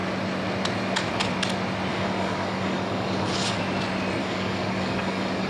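Steady background hum and hiss, with two sharp clicks about a second in and a brief scrape near the middle: a kitchen knife knocking and scraping on a ceramic plate while slicing mango.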